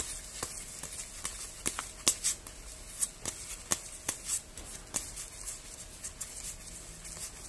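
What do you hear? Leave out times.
Star Wars CCG trading cards being leafed through one at a time by hands in disposable plastic gloves.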